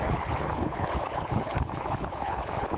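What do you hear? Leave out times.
Steady rush of wind over the microphone of a handlebar-mounted phone on a road bike riding at speed.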